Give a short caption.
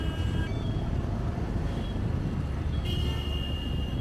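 Road and traffic noise from a moving motorbike: a steady low rumble of engine and wind.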